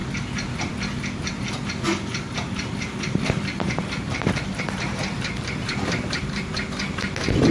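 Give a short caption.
Brass-cased ship's clock ticking quickly and evenly, faint.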